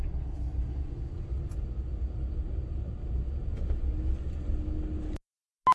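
Steady low rumble of a van's cabin while driving on beach sand, which cuts off suddenly near the end, followed by one short beep of a film-countdown leader.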